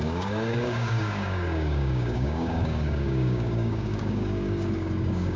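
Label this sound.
outboard motor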